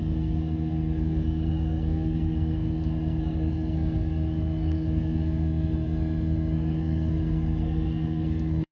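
Jet airliner cabin noise during the climb just after takeoff: a loud, steady engine drone with several steady humming tones over a low rumble. It cuts off abruptly near the end.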